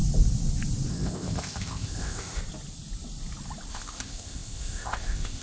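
Water sloshing gently around a small aluminum jon boat, over a low, steady rumble, with faint scattered ticks and drips.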